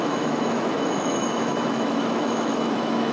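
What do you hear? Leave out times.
Shinkansen train noise at a station platform.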